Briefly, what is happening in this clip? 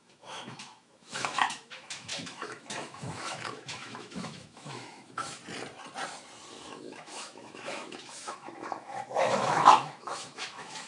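English bulldog puppy growling in play as it mouths and chews at socked feet, in uneven outbursts.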